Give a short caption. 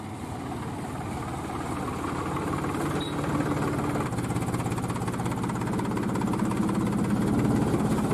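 Powertrac Euro 45 Plus tractor's diesel engine running, loud and steady with a strong low hum.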